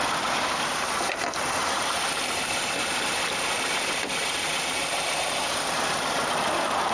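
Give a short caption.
The 2008 Mazda CX-7's 2.3-litre turbocharged four-cylinder idling steadily.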